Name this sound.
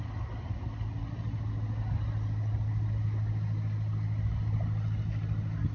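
engine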